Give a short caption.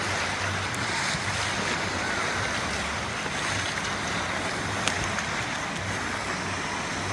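Wave pool surf: shallow water washing and splashing up a sloped beach entry in a steady, continuous rush.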